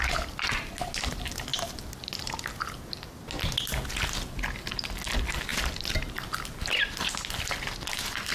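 White slime being pulled from its plastic tub and squeezed in the hand, a dense run of small sticky crackles and squelches, with a short pause about three seconds in.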